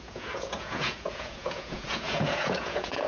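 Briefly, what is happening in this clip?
Tall cardboard box of a microphone boom stand being handled and opened by hand: irregular rustles and scrapes of cardboard with scattered sharper knocks.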